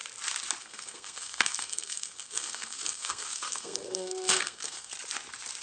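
Bubble wrap crinkling and crackling as it is pulled off a jar by hand, with many small sharp crackles.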